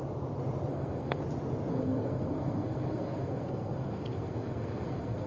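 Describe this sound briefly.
Steady outdoor ambience with a low rumble while a golf putt is played.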